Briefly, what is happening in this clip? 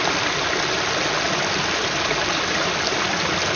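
Water of a small stream flowing, a steady, even rush with no breaks.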